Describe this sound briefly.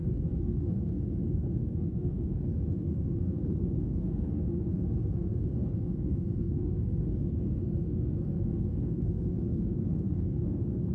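Boeing 737-800 jet engines at takeoff thrust heard inside the cabin as the airliner lifts off and climbs: a steady, deep rumble.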